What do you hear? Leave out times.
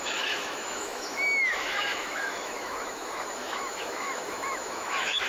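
Wild birds chirping and calling over a steady outdoor hiss: short whistled notes and chirps throughout.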